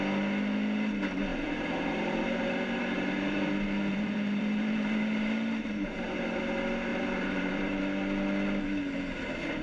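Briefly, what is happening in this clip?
BMW 2002 race car's four-cylinder engine heard from inside the cabin, its pitch climbing under acceleration and dropping sharply at each gear change, with deeper dips where it slows for corners. It is being short-shifted to spare an overheating engine.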